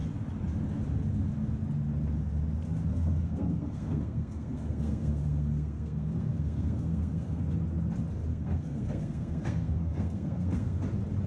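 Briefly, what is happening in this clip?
Interior sound of a 71-619A tram running along its rails: a steady low rumble with a hum that shifts in pitch, and scattered clicks and knocks from the wheels on the track.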